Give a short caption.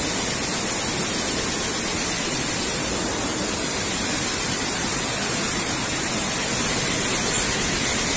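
Tsudakoma weaving loom running, with its mechanical tuck-in device working at the fabric edge: a loud, steady machine noise with a strong high hiss.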